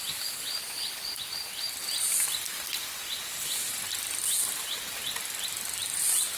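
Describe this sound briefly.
Forest ambience of high-pitched animal calls.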